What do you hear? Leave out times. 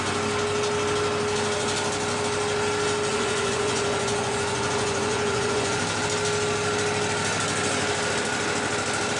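Wood-Mizer LT40 band sawmill's engine running steadily, with a steady tone over it, as the saw head travels along the track toward the log.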